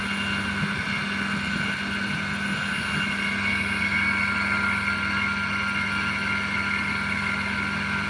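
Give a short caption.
RC-airplane outrunner motor rig spinning steadily, with a constant electric whine over a low hum.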